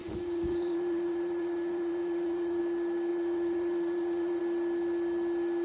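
Abrasive blasting cabinet running: a steady, pure whistle-like tone over a faint hiss, with two low thumps just after it starts.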